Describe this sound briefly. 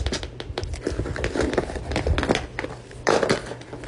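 Plastic fidget toys, among them a ribbed pop tube, being handled and set down on a ring binder.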